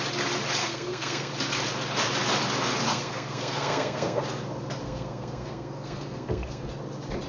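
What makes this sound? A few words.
household noise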